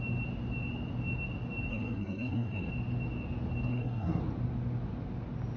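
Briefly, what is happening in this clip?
Sydney Trains Waratah double-deck electric train at the platform.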